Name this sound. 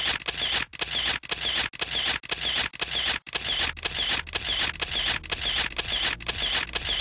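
camera shutter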